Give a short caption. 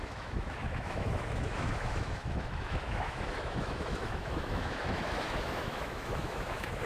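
Rough sea surging and washing over rocks at the water's edge, rising and falling with each wave, with wind buffeting the microphone.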